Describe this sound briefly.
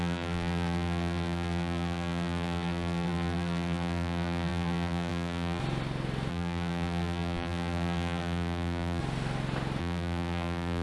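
A small engine running steadily at idle: an even low hum with a thin, steady whine above it.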